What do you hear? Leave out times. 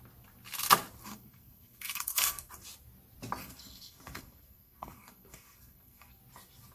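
Kitchen knife cutting through fresh shishito peppers on a plastic cutting board.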